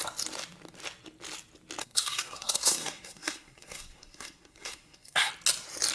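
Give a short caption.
Close-up crunching and chewing of pani puri: crisp, hollow fried puris filled with spicy water, eaten whole one after another.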